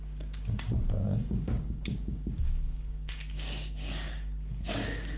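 Loose LEGO plastic bricks clicking and rattling as hands pick through a pile of pieces and press bricks together, with a rustle of rummaging near the end. A low steady hum runs underneath.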